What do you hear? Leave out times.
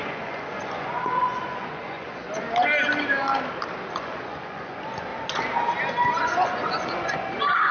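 Wrestling bout in a large hall: short scuffs and thuds of the wrestlers on the mat, with shouting voices from around the mat.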